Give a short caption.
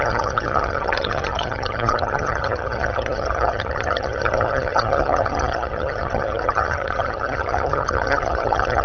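Pool water churned by front-crawl swimmers, heard from underwater through the camera's housing: a steady muffled rush and bubbling, with scattered faint clicks and a few low thuds.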